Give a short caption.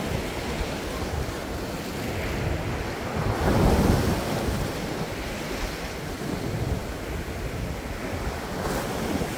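Sea waves surging and breaking against a rocky shore, with wind buffeting the microphone.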